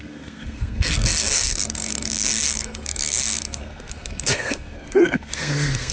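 Spinning fishing reel being cranked, its gears whirring and clicking, starting about a second in, with a few sharper clicks later.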